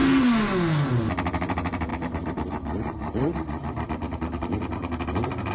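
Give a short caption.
Naturally aspirated Honda drag car engines revving hard and accelerating, with held high revs that drop away and rising sweeps as the car pulls through the gears.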